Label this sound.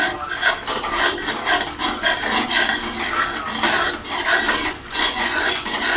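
ladle scraping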